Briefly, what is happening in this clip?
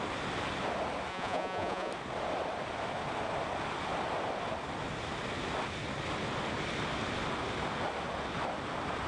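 Steady rush of wind noise on the microphone of a moving motorcycle, with the BMW G650GS's single-cylinder engine running underneath.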